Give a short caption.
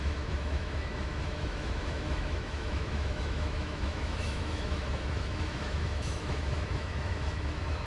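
Covered hopper cars of a CSX freight train rolling past: a steady heavy rumble of steel wheels on rail, with a few sharp clicks.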